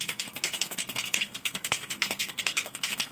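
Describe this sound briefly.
A tomato and a razor blade rattling inside two bowls clamped together and shaken hard, a rapid clicking and knocking.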